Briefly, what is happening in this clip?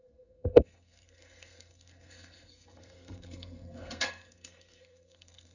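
Copper windings being pulled and torn out of a cut-open electric motor stator with pliers: irregular scraping, rustling and crinkling of stiff wire.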